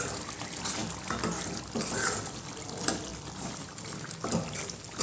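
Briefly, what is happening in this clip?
Steel ladle stirring thick cooked chicken gravy in a metal pot: wet sloshing and squelching, with scattered light knocks and scrapes of the ladle against the pot.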